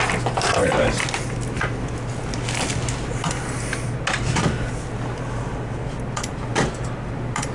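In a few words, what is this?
computer keyboard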